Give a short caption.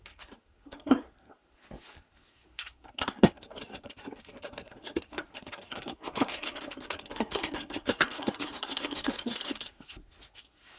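Hand screwdriver driving screws through a metal ring plate into drywall anchors: rapid clicking and scraping, in two long spells with a short pause between them.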